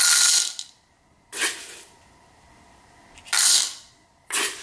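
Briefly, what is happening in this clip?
Scoops of whole roasted coffee beans clattering into a Capresso coffee grinder's hopper, several short pours.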